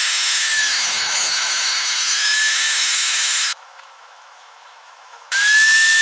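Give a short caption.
Stanley 10-inch table saw running and cutting a pine board: a loud, high motor-and-blade whine whose pitch sags while the blade is in the wood and rises again as it clears.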